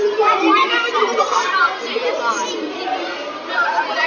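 Crowd chatter: many children and adults talking at once.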